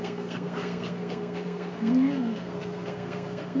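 A pit bull mix dog panting steadily while being petted, with a short rising-and-falling hum about halfway through.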